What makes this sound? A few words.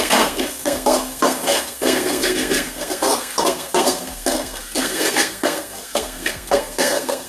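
spoon in pan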